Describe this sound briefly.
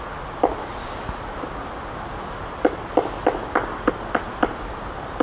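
Pileated woodpecker pecking into a rotting, moss-covered trunk: single sharp knocks of its bill on the wood.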